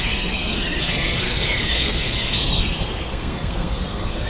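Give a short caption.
Outdoor ambience: birds chirping and calling on and off over a steady low rumble.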